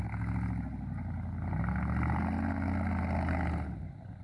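Fuel-injected 5.7-litre V8 of a Suzuki Vitara-bodied offroader on a Mercedes G chassis, working under load as the truck crawls up through a muddy ditch. The revs rise about two seconds in, hold, and fall away near the end.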